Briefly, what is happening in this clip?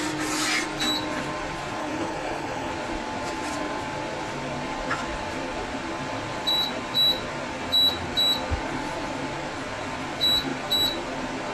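Opened Prestige induction cooktop switched on under test, with a steady fan whir and its buzzer giving short high beeps now and then.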